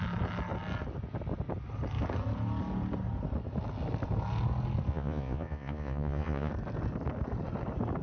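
Off-road truck engine revving hard and unevenly, its pitch rising and falling as the throttle is worked.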